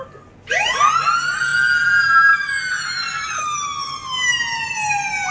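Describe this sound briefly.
Siren-like wailing.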